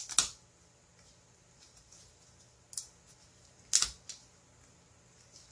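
A few sharp plastic clicks and taps from handling a 3D-printed keypad faceplate fitted with snap-in Cherry MX Clear key switches: two close together at the start, another about three seconds in, and the loudest about a second later.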